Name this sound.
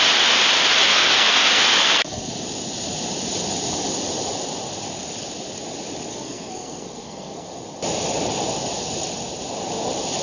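rain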